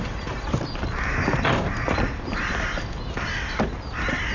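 Crow cawing: a series of harsh caws, about one a second, starting about a second in.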